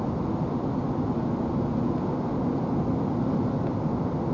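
Steady low rumble of an Airbus A380 airliner's four jet engines passing high overhead, heard from far below as an even, unchanging drone.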